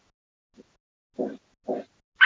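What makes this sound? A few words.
whiteboard marker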